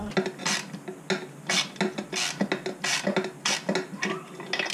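Irregular sharp metallic clinks and scrapes from handling an aluminum turbo charge pipe while a fitting is screwed into its freshly tapped threads.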